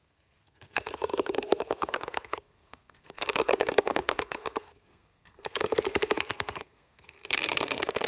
Sound effects > Objects / House appliances
ķemme / haircomb
closeup, item